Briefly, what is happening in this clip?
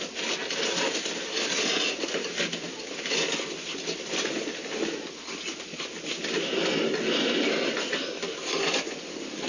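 Cheetahs purring gently while week-old cubs nurse: a steady breathy purr with brief louder noises scattered through.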